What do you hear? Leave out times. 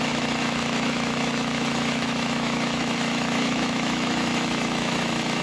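Norwood LumberMate portable bandsaw mill's Kohler gas engine running under load as the band blade saws through a poplar log, throwing sawdust.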